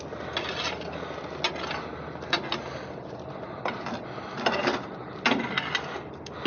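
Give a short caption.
Steel bar scraping and prying packed mud and dirt off a steel trailer deck and skid, in many irregular rasping strokes.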